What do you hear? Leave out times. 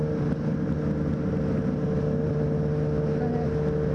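Sport motorcycle engine running at a steady cruise in freeway traffic, heard from the rider's camera over road and wind noise.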